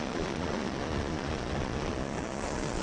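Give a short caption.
Creek water rushing over a rock ledge close by: a steady, loud rush of whitewater.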